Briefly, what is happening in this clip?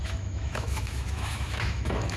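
Packaging being opened and handled: tape peeling off a cardboard box, plastic mailer wrapping crackling and rustling, with several sharp knocks as stainless steel bowls are set down on a steel tabletop.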